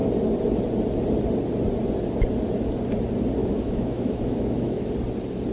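Low, steady rumble of a distant Norfolk & Western steam passenger train on a 1950s field tape recording, with one short click near the middle. The rumble grows slightly fainter near the end.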